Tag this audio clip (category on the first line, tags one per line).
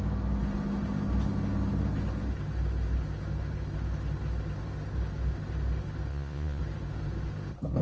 Sound effects > Objects / House appliances
Dji-mic3
omni